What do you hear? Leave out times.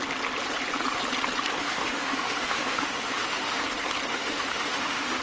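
River water flowing steadily, an even rushing sound that never breaks or changes.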